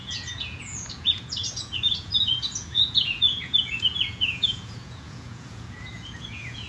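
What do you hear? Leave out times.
Small songbirds chirping and trilling in quick, dense bouts, three of them with short lulls between, over a low steady rumble.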